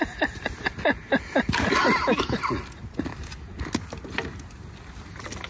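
Several men laughing hard for about three seconds, the laughter dying away, followed by a few sharp crackles from the campfire.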